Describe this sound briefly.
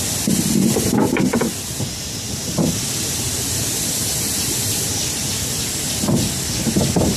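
Weathered wooden boards being handled and laid down on a plank platform.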